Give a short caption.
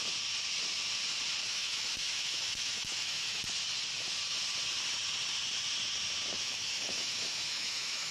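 Distant fireworks popping.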